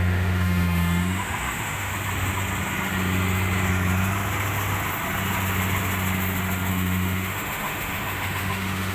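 Diesel engine of a Kubota rice combine harvester running steadily under load, a constant low hum over a broad mechanical noise.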